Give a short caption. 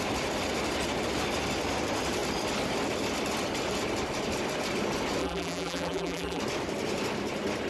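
River-crossing cable car running along its overhead cables, a steady mechanical rattle and rumble.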